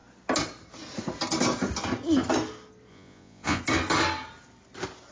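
Irregular knocks and clatters of hard objects being handled, a few close together in the middle and the two loudest about three and a half seconds in.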